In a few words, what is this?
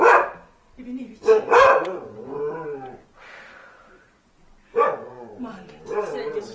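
crying woman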